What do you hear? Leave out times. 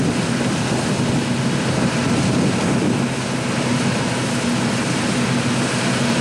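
Deutz-Fahr M35.70 combine harvester at work, its engine and threshing machinery giving a steady, even drone with a low hum, with a tractor running alongside.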